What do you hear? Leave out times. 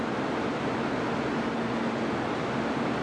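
Yufuin no Mori diesel railcar express pulling into a covered station platform: a steady, loud rumble of its engines and wheels on the rails as it passes close by.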